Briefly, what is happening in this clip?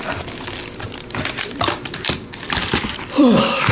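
Plastic shrink-wrap crinkling and tearing as it is slit with a blade and pulled off a cardboard trading-card box, with crackling rustles as the box is opened and the contents handled.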